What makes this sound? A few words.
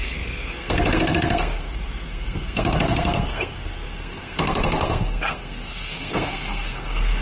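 hydraulic breaker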